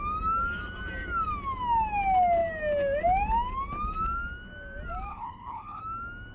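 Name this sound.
siren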